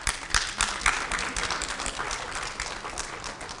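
Congregation applauding, with one person clapping really loud among them; the applause thins out toward the end.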